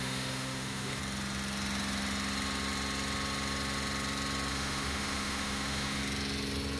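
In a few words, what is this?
car engine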